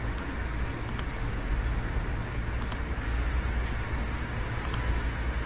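Steady low microphone hum and hiss, with a few faint computer mouse clicks, several in quick press-and-release pairs.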